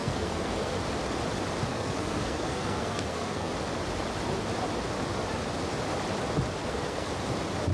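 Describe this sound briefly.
Steady rush of a river pouring over a low rock ledge into whitewater.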